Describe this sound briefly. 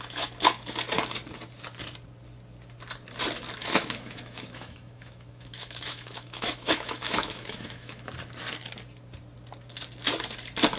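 Plastic wrapping on trading-card boxes and packs crinkling and tearing in irregular bursts as the sealed boxes and foil card packs are opened by hand.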